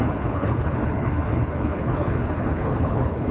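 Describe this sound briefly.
Pakistan Railways GEU-40 diesel-electric locomotive idling at a standstill: a steady deep engine rumble with a faint constant hum.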